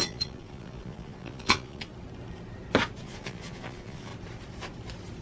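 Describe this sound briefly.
Small metal parts of a rotary cutter (blade, nut and screw) clinking against each other and the table as the cutter is taken apart by hand.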